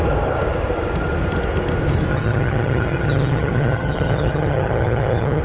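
Airbus A321neo's Pratt & Whitney PW1100G geared turbofans at take-off thrust: a broad, steady rumble with a faint whine, slowly fading as the jet rolls away down the runway and rotates.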